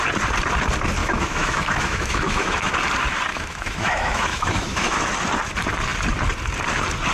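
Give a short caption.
Mountain bike riding down a dirt trail: a steady rush of tyre and air noise with frequent rattles and knocks from the bike over bumps.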